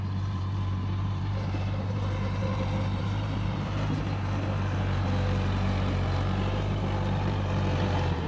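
New Holland 480 tractor's diesel engine running steadily as it pulls a loaded trolley, growing a little louder as the tractor comes closer.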